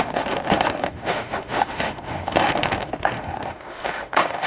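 Stiff plastic clamshell blister packaging crinkling and crackling as it is cut with a utility knife and pried apart by hand, with many small sharp clicks and snaps.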